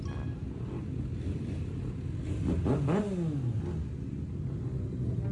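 Big motorcycle engines running at low speed in a group, with one rev that rises and falls about two and a half seconds in.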